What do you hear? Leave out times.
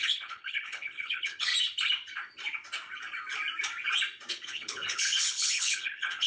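Several pet budgerigars chattering and chirping without pause, a dense stream of short overlapping calls.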